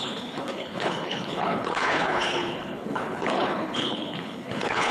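Squash rally: the ball cracking off rackets and the walls in sharp knocks about a second apart, with short high squeaks of court shoes on the wooden floor. Applause starts near the end.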